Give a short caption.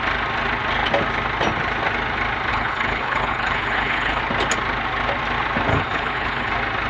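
Engine of the machine working a hydraulic crushing arm runs steadily, with a few faint knocks and cracks as a steel beam presses down on a lawn mower.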